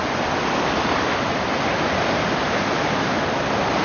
It was a fairly windy afternoon. This recording was made with Sony PCM-D100 handheld placed on a Rycote suspension. On top of a standard Sony windshield, I have placed Rycote BBG Windjammer.
województwo pomorskie, Polska, 8 July